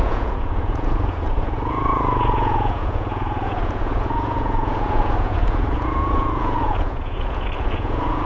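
Motorcycle engine running, its note rising and falling every couple of seconds as the throttle is worked on a sandy track, over a low rumble of wind on the helmet microphone.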